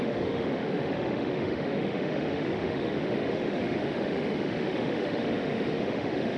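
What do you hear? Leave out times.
Ocean surf breaking and washing onto the shore, a steady rush of waves.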